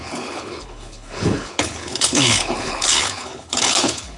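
Hand tools knocking and scraping against metal under a car as an exhaust tip is taken off, with a handful of irregular clinks and scrapes.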